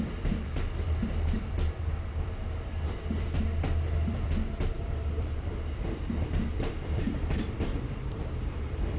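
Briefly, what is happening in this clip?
E001 Train Suite Shikishima passing in diesel mode.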